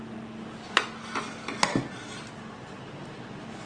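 Steel ladle clinking against a stainless-steel idli plate while batter is spooned into its cups: four short metallic clinks between about one and two seconds in, the first the loudest.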